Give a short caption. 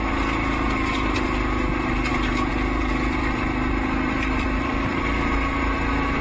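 ATV engine running at a steady pace while climbing a rocky dirt trail, with a few faint clicks and rattles over the rough ground.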